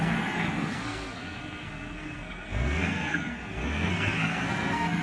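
Lonking CDM833N wheel loader's diesel engine running, then revving up hard about two and a half seconds in as the bucket is driven into a sand pile, putting the engine under heavy load.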